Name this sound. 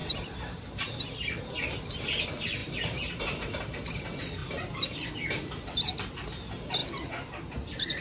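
budgie chick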